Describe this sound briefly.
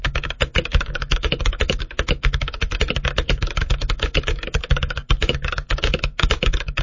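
Fast, continuous typing on a stock Akko 5087B Plus mechanical keyboard with Akko CS Jelly Black switches and PBT keycaps: a steady stream of overlapping keystroke clacks with a low thud under each. The reviewer says this keyboard sounds like a bell out of the box.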